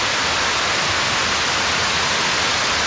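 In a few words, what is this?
rushing noise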